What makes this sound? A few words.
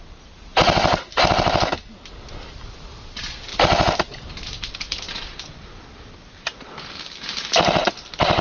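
airsoft gun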